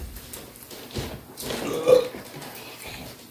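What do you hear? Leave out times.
Small scattered clicks and knocks of a paintbrush and plastic paint pots being handled on a table.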